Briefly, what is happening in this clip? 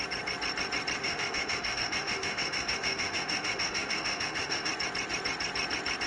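A hole saw spinning in a CNC-converted lathe, fed automatically into a metal pipe to cut it at an angle. The saw teeth make a steady, very fast chatter with a constant high whine over it.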